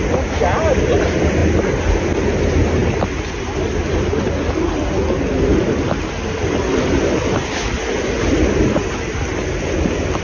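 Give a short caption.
Small Mediterranean waves breaking and washing up a sandy beach in a steady rush of surf, with faint voices of people in the background.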